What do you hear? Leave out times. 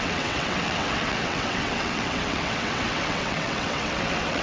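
Steady background hiss of room noise, like a fan or air conditioning.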